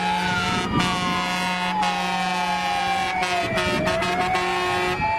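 Fire engine sirens wailing as a convoy of fire trucks drives past, several sirens rising and falling in pitch out of step with one another. A steady horn-like tone sounds under them and cuts off about five seconds in.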